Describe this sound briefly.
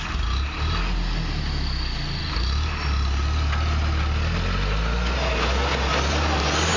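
Diesel tipper truck's engine running loud as the truck pulls away up a slippery dirt track.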